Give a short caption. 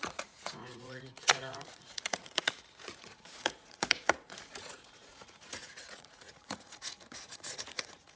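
Cardboard trading-card hobby box being handled and its lid flap torn open: scattered crinkling, tapping and tearing of cardboard, with foil card packs rustling.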